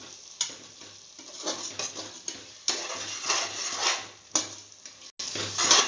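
Perforated steel ladle stirring and scraping a thick masala with curd in an aluminium pressure cooker, in irregular strokes, over a faint sizzle of oil frying.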